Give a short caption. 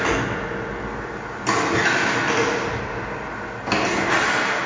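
Experimental sound-art piece.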